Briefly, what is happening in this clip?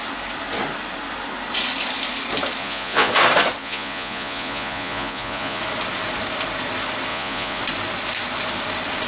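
Cooking oil heating in a frying pan.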